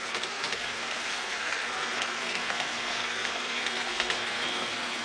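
Model train running along the layout's track: a steady whirring hiss from the electric locomotive and its wheels on the rails, with a faint steady hum underneath.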